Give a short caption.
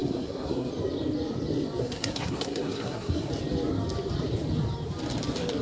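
Domestic pigeons cooing steadily, low and soft, with small clicks and rustles from handling the bird.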